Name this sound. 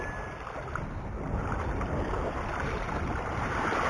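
waves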